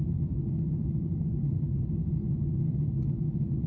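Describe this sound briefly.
Steady low drone inside the cabin of a Boeing 747-8i, from its engines and the rush of air, with no change in pitch or level.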